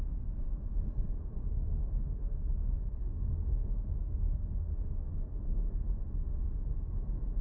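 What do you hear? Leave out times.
Steady low rumble of a vehicle driving along a road: tyre and wind noise picked up by a vehicle-mounted action camera's microphone.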